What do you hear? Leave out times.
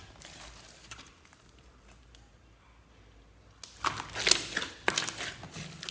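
Hands squishing and kneading a large mass of glossy slime mixed with foam beads, making dense wet crackles and pops of trapped air.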